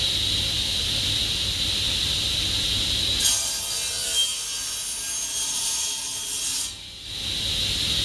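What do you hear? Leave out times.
A power saw running and cutting notches into a glued-up wooden block, steady throughout.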